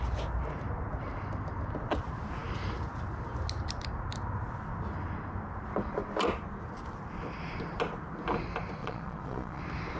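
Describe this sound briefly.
Scattered clicks and knocks of a screwdriver working screws into the plastic rear bodywork of a motorcycle while a backrest is fastened down.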